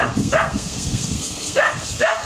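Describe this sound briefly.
Dogs barking in repeated quick runs of several short barks, with brief pauses between the runs.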